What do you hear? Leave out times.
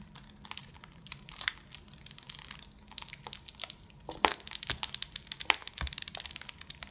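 Plastic piping bag squeezing strawberry mascarpone cream onto a sponge cake layer: soft squishes and crinkles with scattered small clicks.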